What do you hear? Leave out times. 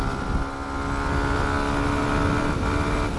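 Yamaha WR155R's 155 cc single-cylinder engine accelerating hard.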